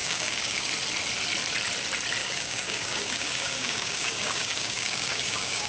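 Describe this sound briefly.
Flour-dredged chicken wings frying in hot oil in a cast iron skillet: a steady sizzle with a fine crackle throughout.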